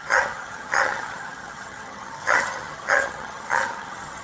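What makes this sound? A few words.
dog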